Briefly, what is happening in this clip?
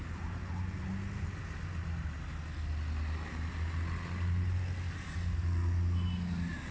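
Diesel tractors in a slow procession driving past one after another, their engines giving a loud low drone that swells as each one passes.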